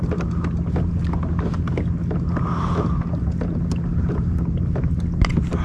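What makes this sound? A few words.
kayak pedal drive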